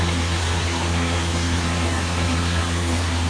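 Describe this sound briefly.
Cessna 150's Continental O-200 four-cylinder engine and propeller droning steadily in cruise flight, heard inside the cabin as a constant deep hum under an even hiss.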